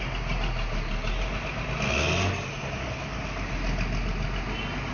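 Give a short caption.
Road vehicle engines running in street traffic: a low, steady engine hum, with voices faintly in the background.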